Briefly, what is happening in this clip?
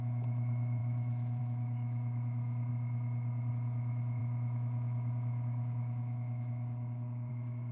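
Top-loading automatic washing machine spinning its tub: a loud, steady motor hum with a few fainter higher steady tones, the machine running again on its replaced controller board.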